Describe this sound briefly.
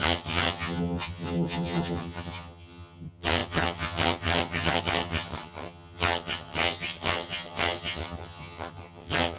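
Beretta 92X Performance 9mm pistol firing rapidly in quick strings of shots, mostly in fast pairs, with a few short pauses between strings.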